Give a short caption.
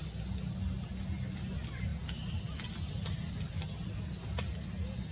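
Steady, high-pitched chorus of insects like crickets, with a few faint bird chirps now and then over a low rumble.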